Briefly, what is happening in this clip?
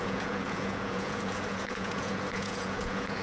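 Steady low background hum, with small, sharp clicks and light taps scattered throughout, like small objects being handled.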